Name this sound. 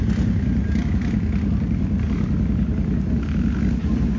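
ATV engine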